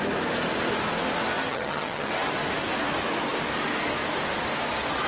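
Steady rushing background noise, even and unbroken, with no distinct sounds standing out.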